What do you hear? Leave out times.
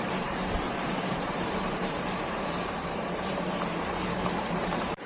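A pot of soup boiling on an electric hotplate: a steady bubbling hiss over a constant low hum.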